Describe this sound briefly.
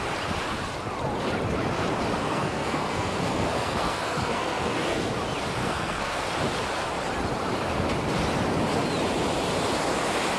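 Ocean surf breaking and washing onto a sand beach, with wind buffeting the microphone.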